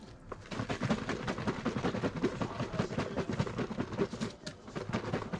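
Water sloshing and rattling inside a lidded plastic food container shaken hard by hand, in quick rhythmic shakes, to loosen an oily film from its inside walls.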